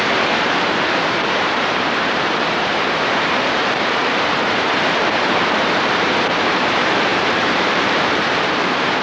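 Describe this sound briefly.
Ocean surf breaking.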